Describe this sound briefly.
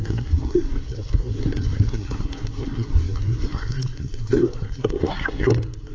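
Water gurgling and sloshing, with a steady low rumble underneath and occasional brief splashes.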